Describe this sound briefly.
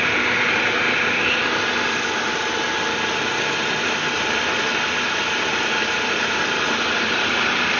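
Wood lathe running steadily, motor humming with a steady high whine as the turned wooden spindle spins.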